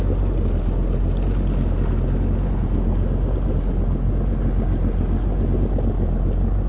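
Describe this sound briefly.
Jet ski engine running steadily, a low even drone, with wind noise on the microphone.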